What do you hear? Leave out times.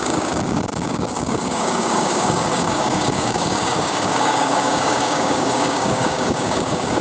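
A Eurocopter EC135 air-ambulance helicopter with a Fenestron tail rotor lifting off and climbing away.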